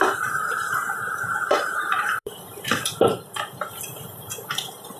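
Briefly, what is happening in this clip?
A cooking utensil knocking and scraping against a stainless steel pot while chicken pieces are stirred into a thick tomato stew, with wet squishing of the sauce and irregular clicks.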